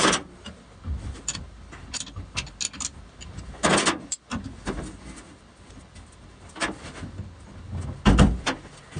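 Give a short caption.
Irregular metallic clicks, clanks and knocks, as of metal parts and tools being handled and fitted.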